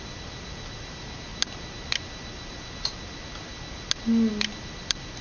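About seven sharp, separate clicks from a computer mouse and keyboard, roughly half a second apart, over a steady faint high-pitched whine. A brief low hum falls between the clicks a little past the middle.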